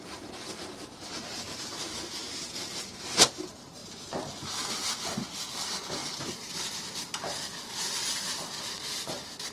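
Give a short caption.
Paper towel rustling and rubbing as excess oil is wiped off a freshly oiled wooden spoon.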